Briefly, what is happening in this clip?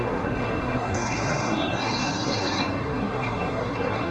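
Grade-crossing warning bells ringing steadily over a low rumble of rail and road noise.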